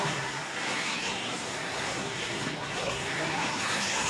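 Radio-controlled 1/10 short course trucks racing on a dirt track: the high whine of their electric motors rising and falling as they accelerate and slow.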